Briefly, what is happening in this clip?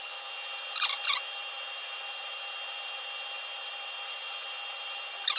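Metal lathe turning slowly with a steady hum while a hand lap charged with aluminum oxide in oil is worked along a spinning sine-plate roll, giving occasional short squeaks and clicks.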